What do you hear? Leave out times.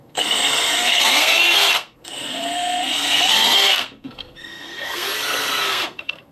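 Cordless drill driving screws through steel corner braces into pallet wood, in a series of short runs whose motor whine rises and falls in pitch as the trigger is squeezed and let off.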